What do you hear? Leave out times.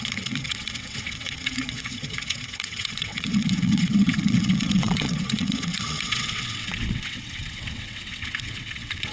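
Muffled underwater sound heard through a camera housing.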